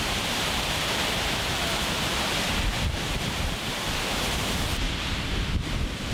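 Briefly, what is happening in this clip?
Wind-driven storm waves breaking and washing on a rocky freshwater lakeshore, under heavy wind buffeting the microphone.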